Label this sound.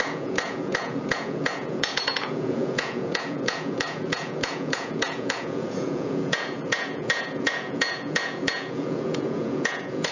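hammer on anvil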